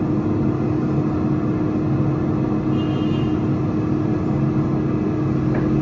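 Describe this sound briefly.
Agaro air fryer oven's fan running with a steady hum.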